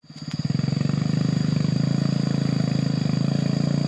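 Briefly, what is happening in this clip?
Homemade off-road buggy's engine running steadily as it drives through shallow floodwater and wet grass.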